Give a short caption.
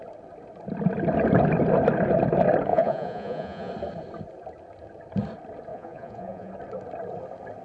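Scuba regulator exhalations heard underwater.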